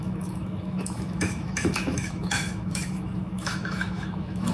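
Knives and forks clicking and scraping against plates as steak is cut and eaten, in short scattered clicks over a low steady hum.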